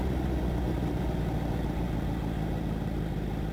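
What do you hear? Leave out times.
Honda CBR1000RR (SC77) inline-four engine heard from an onboard camera as the bike slows.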